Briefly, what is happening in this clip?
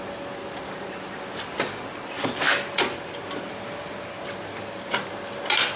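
A few light metal clicks and taps, scattered and irregular, as a steel shaft is worked through steel bearing blocks on a steel plate, over a faint steady hum.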